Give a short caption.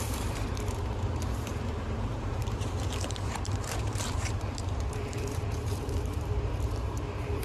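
Plastic bread bags crinkling and rustling as a hand touches and handles the loaves on the shelf, in short crackly bursts over a steady low hum.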